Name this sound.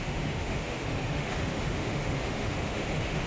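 background noise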